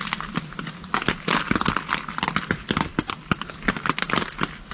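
Light rain pattering on a nylon tarp and tent fly: irregular sharp taps of drops, several a second, with some crinkling of the fabric.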